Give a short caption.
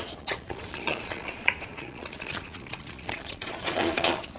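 A person biting into a grilled jumbo oyster topped with sweet chili garlic sauce and chewing it, with irregular wet clicks and smacks of the mouth.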